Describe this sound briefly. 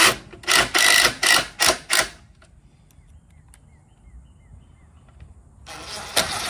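DeWalt 20V cordless driver driving screws to fasten the box.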